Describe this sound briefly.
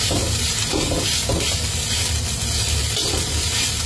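Egg fried rice sizzling in hot oil in a steel wok, with a spatula scraping and tapping against the pan in quick, irregular strokes as the rice is stirred.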